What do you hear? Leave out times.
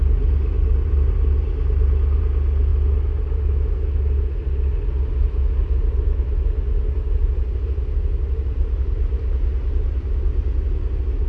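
A steady low rumble with a faint, slightly wavering hum on top of it.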